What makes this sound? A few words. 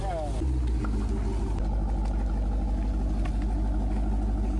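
car engine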